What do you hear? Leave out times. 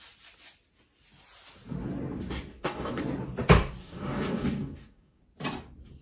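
Kitchen drawer or cupboard being opened and rummaged through.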